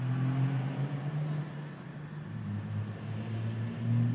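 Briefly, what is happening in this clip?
EMD SD40-2 diesel-electric locomotive idling.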